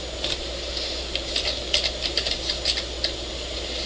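Computer keyboard being typed on: an uneven run of quick key clicks starting about half a second in, over a steady low hum.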